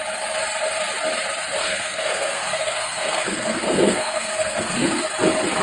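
A large, thin laminate sheet wobbling and rattling as it is lifted and carried. Near the end there is a louder flap as it is bent down onto the glued plywood panel, over a faint steady hum.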